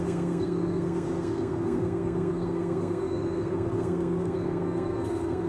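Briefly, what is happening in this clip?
A loud, steady machine hum.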